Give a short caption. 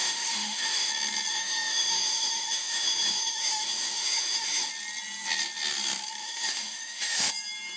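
Homemade table saw driven by a Turnigy brushless RC motor with a small Proxxon blade, running at speed and cutting aluminium: a steady whine with a harsh metal-cutting screech. It first cuts 2 mm aluminium sheet.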